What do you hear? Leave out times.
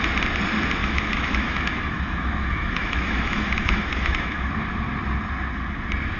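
Steady rush of wind buffeting the camera's microphone, with tyre noise on tarmac, as a road bike freewheels at speed.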